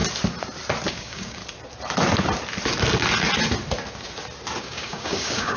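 A knife slicing through packing tape and plastic wrap on a cardboard box, then cardboard flaps scraping and rustling as they are pulled open, in a few short irregular bursts.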